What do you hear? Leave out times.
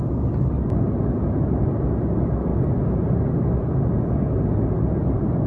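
Steady cabin noise of an Embraer E195 airliner in flight: an even, low rush of airflow and engine drone heard from a passenger seat.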